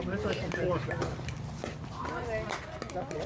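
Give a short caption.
Pickleball paddles hitting the plastic ball in a rally.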